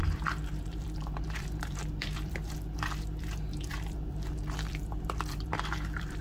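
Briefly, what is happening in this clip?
Plastic fork stirring tuna salad with mayonnaise, corn and onion in a plastic container: irregular clicks and scrapes of the fork against the container with soft wet squelching of the mix, a steady low hum underneath.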